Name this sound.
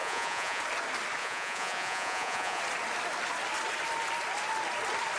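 applause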